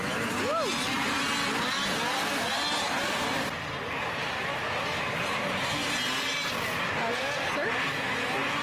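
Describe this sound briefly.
Two-stroke snocross race snowmobiles running around the track, their engines revving up and down over and over.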